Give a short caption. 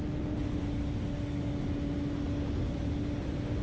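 Electric motor and propeller of an X-UAV Clouds model plane running in flight: a steady buzzing tone over heavy wind rush on the onboard camera's microphone.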